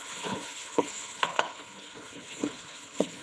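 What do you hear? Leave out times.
Wooden spatula stirring sliced onions and ginger-garlic paste frying in oil in a steel pot.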